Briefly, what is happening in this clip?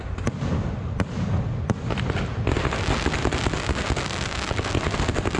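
Fireworks going off.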